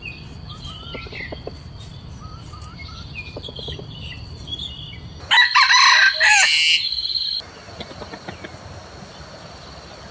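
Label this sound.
rooster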